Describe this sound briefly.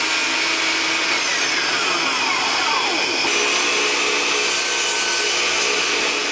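Benchtop table saw running and cutting a thin strip of wood to size, a steady loud whine of blade and motor.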